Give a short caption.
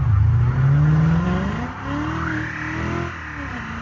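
Gen 1 Ford Coyote 5.0-litre V8 in a Foxbody Mustang revving up and down again and again through a burnout, the rear tyres spinning and squealing against the floor.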